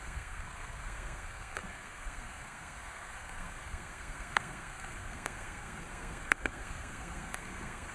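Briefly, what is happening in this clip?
Steady rain.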